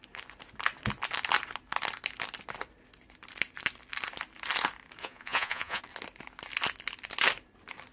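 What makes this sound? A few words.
plastic wrapper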